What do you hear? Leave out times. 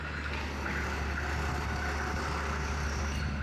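Diesel engine of a demolition excavator running steadily under load as its hydraulic grab breaks up a concrete building, with irregular rough clatter over a strong low engine hum.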